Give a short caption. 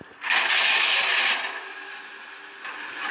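Filleted fish cooking in a hot oven.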